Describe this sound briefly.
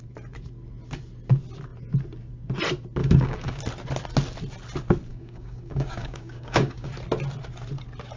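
The wrapping on a cardboard trading-card hobby box is torn and crinkled and the box lid is pried open.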